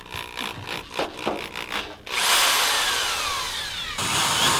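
Cordless drill running a long drill bit freely in the air. Handling clicks and rattles come first; about two and a half seconds in, the motor starts whirring with a whine that slides down in pitch.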